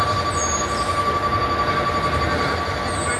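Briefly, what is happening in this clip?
Diesel engine of a Peterbilt garbage truck with a New Way body running steadily: a constant low rumble with a steady high whine on top.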